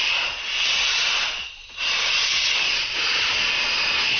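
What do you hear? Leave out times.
Compressed-air blow gun blowing a steady, loud hiss of air over a wooden workpiece.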